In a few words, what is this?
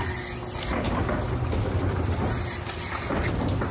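garbage truck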